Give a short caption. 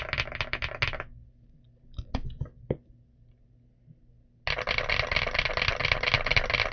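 Mchose GX87 mechanical keyboard with KTT Vintage White linear switches and Drop MT3 Camillo keycaps being typed on fast.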